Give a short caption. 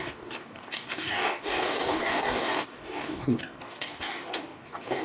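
A person slurping instant ramen noodles close to a microphone.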